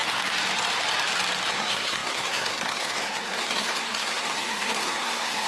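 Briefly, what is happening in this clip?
OO gauge model train running past on the track: the locomotive's motor and the wheels rolling on the rails make a steady mechanical whir.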